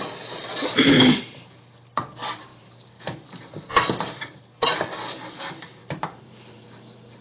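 Wooden spoon stirring and scraping thick, sticky homemade play dough in a saucepan, with irregular knocks of the spoon against the sides of the pot.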